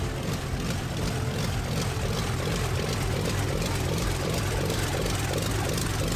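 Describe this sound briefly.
Large engine of an Edwardian racing car running at low revs close by, an even beat of separate firing strokes over a deep rumble.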